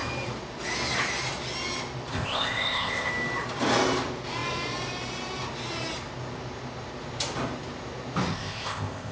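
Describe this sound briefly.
Prototype vending machine's robotic picking mechanism running through two retrieval cycles: motor whines that rise in pitch and hold steady while the mechanism travels, with a few sharp knocks as bottles are taken from the shelf, over a steady low machine hum.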